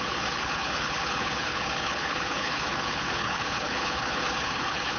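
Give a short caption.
Fire trucks' engines idling steadily at a fire scene, a continuous mechanical drone with a steady hum.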